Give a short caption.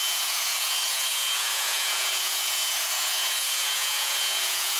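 Electric sheep shears running steadily, their motor giving a constant hum while the cutter works through the fleece.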